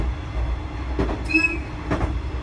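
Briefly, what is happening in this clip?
Kamaishi Line diesel railcar running over jointed track.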